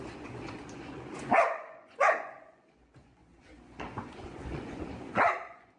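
Young German Shepherd barking three times, two barks in quick succession about one and a half seconds in and a third a few seconds later, at its owner approaching in a mask.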